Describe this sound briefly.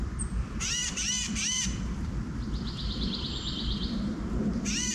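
Wild songbirds calling.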